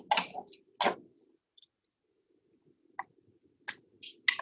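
Irregular sharp metallic clicks and taps of a spanner working on a diesel fuel injection pump as it is bled of air, about half a dozen, the loudest two in the first second.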